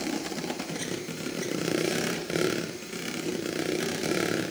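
Electric hand mixer running steadily, its twin wire beaters whisking beaten egg whites in a bowl.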